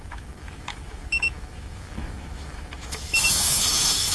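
Haloview BT7 tire pressure monitor's alarm beeping, a short double beep about every two seconds: its low-pressure fast-leak warning. Near the end there is a hiss of air for about a second from the trailer tire's metal valve stem as the TPMS sensor is screwed back onto it.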